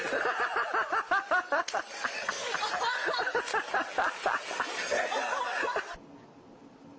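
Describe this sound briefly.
Swimming-pool water sloshing.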